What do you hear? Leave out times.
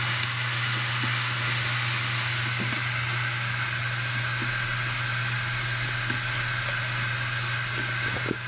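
Open hard disk drive, its lid off and still wet from being rinsed in water, spinning up.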